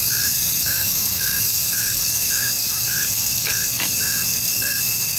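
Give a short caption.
Outdoor insect chorus: a steady high-pitched drone of crickets and other insects.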